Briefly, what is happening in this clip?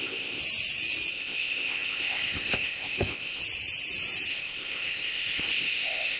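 Rainforest insect chorus buzzing steadily in high, even bands.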